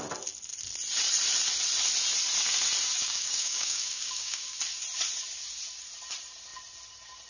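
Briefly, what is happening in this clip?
Oil sizzling and crackling in a nonstick frying pan as batter-coated okra and washed curry leaves shallow-fry; the cook's own word for the crackle is 'kita kita', which he puts down to the curry leaves being wet from washing.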